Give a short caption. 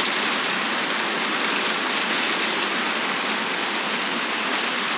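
Steady rain falling on the hut's roof overhead, heard from inside as an even hiss.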